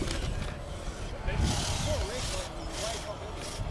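Wind buffeting the microphone in gusts, with onlookers' voices faint in the background.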